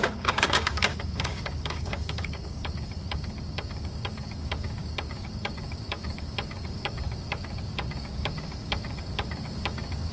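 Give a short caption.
Irregular clicks and rattles over a steady high hum.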